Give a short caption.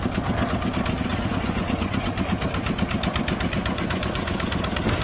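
Concrete mixer's engine running steadily with a fast, even beat, its drum turning.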